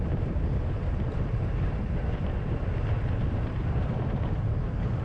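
Steady rushing wind noise on the microphone of a camera on a moving bicycle, mostly a deep rumble.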